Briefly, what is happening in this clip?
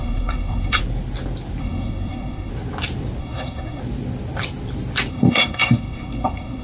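Close-up chewing and biting into a Korean cheese hotdog, with soft mouth clicks scattered throughout.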